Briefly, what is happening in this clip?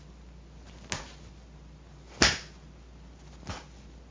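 Hands slapping against the body, on the shoulder and the lower back, as the arms swing around in a standing twist.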